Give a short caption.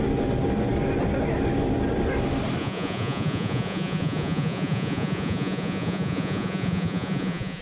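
Airbus A400M Atlas turboprop engines running. First comes a low drone heard inside the cargo hold.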